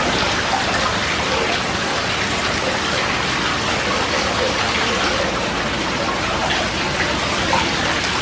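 Steady, even rushing noise inside a car's cabin, holding one level throughout.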